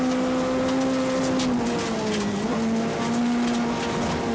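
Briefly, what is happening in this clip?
Rally car engine running hard, heard from inside the cabin, its pitch held nearly steady and creeping slowly upward.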